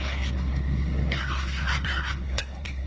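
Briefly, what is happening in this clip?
Metal spoon stirring and turning seasoned raw chicken thigh pieces in a bowl, in irregular strokes, over a steady low hum.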